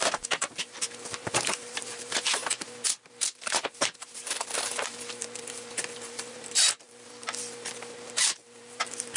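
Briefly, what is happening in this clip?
Bostitch pneumatic brad nailer firing brads into a plywood side, heard as a string of sharp clicks and pops.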